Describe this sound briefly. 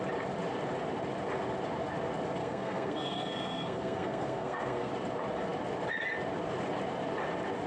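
Metal-turning lathe running steadily.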